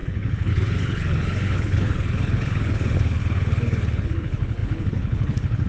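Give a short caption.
Motorcycle engine running at low, steady revs, heard from on the bike itself as it rolls slowly along.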